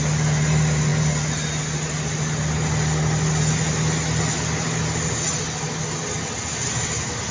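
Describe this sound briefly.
Engine drone heard from inside a moving vehicle's cab in slow traffic.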